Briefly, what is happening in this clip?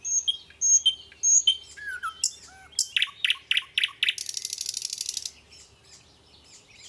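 Nightingale singing: a run of varied phrases of sharp chirps and whistled slides that build into fast rattling trills, with short pauses between phrases.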